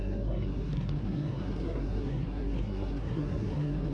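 A boat's motor running at a steady hum while churning water rushes past the hull.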